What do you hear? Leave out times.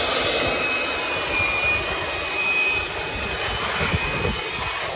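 Handheld electric air blower running with a steady high-pitched motor whine and rush of air as it blows out a car's interior.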